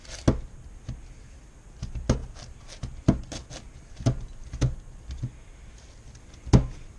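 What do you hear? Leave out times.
MoYu Meilong 10x10x10 plastic puzzle cube being turned one-handed: irregular clicking and clacking of its layers.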